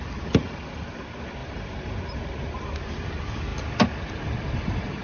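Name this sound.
thickness gauge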